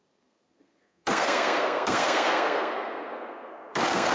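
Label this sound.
rifle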